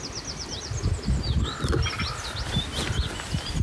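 Wild birds singing, a rapid trill and then scattered chirps, over low irregular knocks and rustles of a handheld camera being moved, with one sharp click a little under two seconds in.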